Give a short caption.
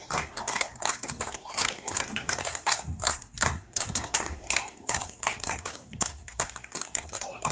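Dense, irregular clapping of many hands mixed with voices, starting suddenly.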